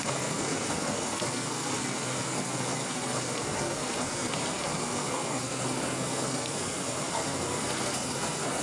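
Nova Bus RTS transit bus heard from aboard, its Detroit Diesel Series 50 engine running steadily under a wash of road and cabin noise, with indistinct voices in the background.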